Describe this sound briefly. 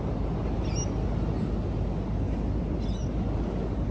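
Steady wind noise on the microphone over the sea, with a handful of short, high-pitched seagull calls spread through it.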